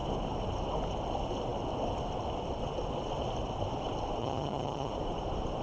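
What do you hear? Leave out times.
Fast-flowing river swollen with spring thaw, its water rushing with a steady, even noise.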